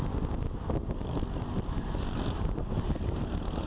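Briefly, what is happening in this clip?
Kart's modified 196cc Honda GX200 single-cylinder four-stroke engine running hard on track, its pitch dipping and climbing through the corners.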